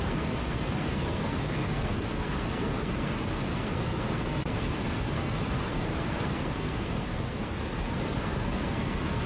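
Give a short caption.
Small forest waterfall cascading over rocks into a pool.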